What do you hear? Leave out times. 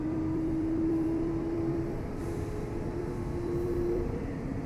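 Tokyo Metro 7000 series Hitachi IGBT VVVF inverter and 165 kW traction motors, heard from inside the car, whining in several rising tones as the train accelerates.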